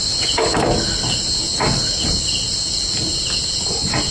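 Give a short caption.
A steady chorus of crickets, with scattered clicks and knocks of metal parts being handled at a Honda Wave 100's rear wheel hub as its brake is refitted.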